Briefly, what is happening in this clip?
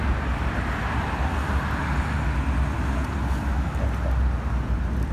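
Steady road traffic: a continuous rumble and hiss of passing cars' engines and tyres, with a strong deep low rumble throughout.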